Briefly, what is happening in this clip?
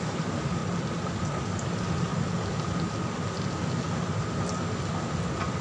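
Chicken-heart satay skewers sizzling on a hot grill pan, a steady crackling hiss.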